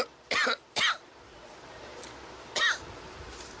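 A man coughing: three short coughs in quick succession in the first second, then one more shortly before 3 seconds in.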